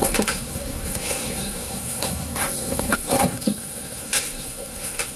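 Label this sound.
handling noise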